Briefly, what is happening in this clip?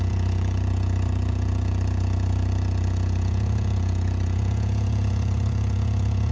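Triumph Bonneville's parallel-twin engine being cold started.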